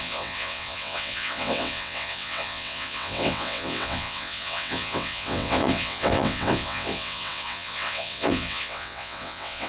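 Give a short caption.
Scattered sharp, hollow knocks of bamboo poles and strips being handled and laid against a bamboo roof frame.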